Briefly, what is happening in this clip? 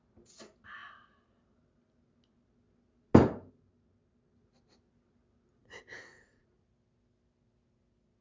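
A man's short breathy exhalations after a sip of tea.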